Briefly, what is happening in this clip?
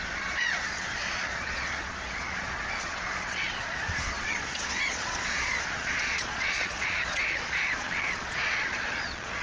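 A dense chorus of many overlapping animal calls, short repeated notes that carry on without a break.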